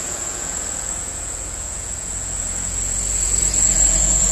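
Diesel engines of loaded trucks running on a hill climb: a low rumble that grows louder about two and a half seconds in as a truck works up the grade. A steady high-pitched whine runs underneath.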